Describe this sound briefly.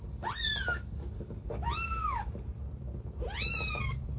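Very young kittens mewing.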